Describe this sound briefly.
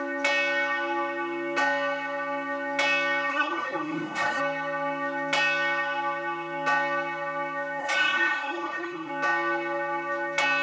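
Bronze church bell 'Peter', cast by the Fischer brothers in Trnava in 1930 and tuned to C-sharp, swinging and tolling as a funeral bell.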